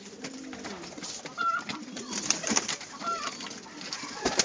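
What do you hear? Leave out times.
Domestic pigeons cooing in a wire cage, with a few sharp clicks and knocks.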